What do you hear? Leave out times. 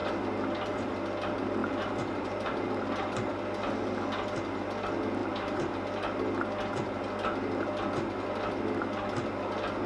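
Elliott metal shaping machine running, its ram stroking back and forth as the tool takes light cuts across an aluminium plate. Steady machine noise with regular clicks throughout.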